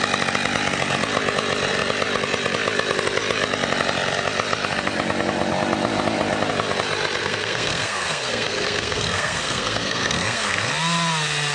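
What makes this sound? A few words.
chainsaw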